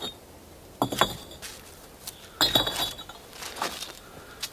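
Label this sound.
bricks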